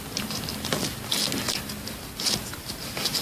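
Crunchy slime being squeezed and poked between fingers, giving scattered soft crackles and small pops, with one sharper pop about one and a half seconds in.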